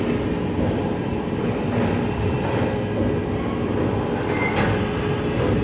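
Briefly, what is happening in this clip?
Passenger express train (the Mangala Lakshadweep Express) running along the track: a steady rumble with a few sharp knocks from the wheels, about three in all.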